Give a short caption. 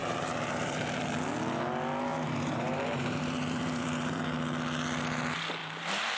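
Mega mud truck engine revving hard under load, its pitch repeatedly climbing and falling as the truck drives through mud and dirt.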